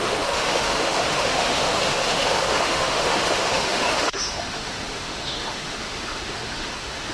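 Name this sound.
stream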